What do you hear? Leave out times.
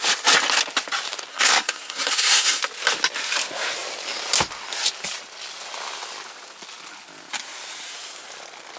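Handling noise inside a car cabin: scattered clicks, rustling and knocks as things are moved about and the camera is carried around, with a couple of dull thumps.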